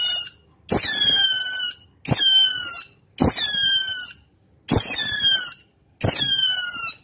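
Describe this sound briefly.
Otter calls played as a lure.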